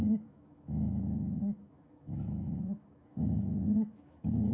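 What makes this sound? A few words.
dog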